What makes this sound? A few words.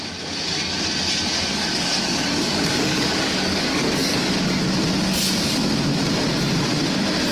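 freight train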